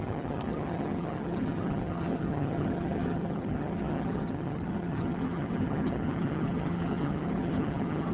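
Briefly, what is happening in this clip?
Car ferry's engines and propellers running as it manoeuvres in to berth, a steady low rumble with churning water.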